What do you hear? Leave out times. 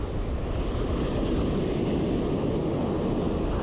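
Surf breaking and washing up a sandy beach, with wind rushing over the microphone: a steady rushing noise that swells and eases with the waves.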